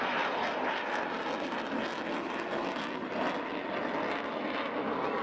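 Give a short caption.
Single-engine F-16 fighter jet flying past overhead: loud, steady jet engine noise.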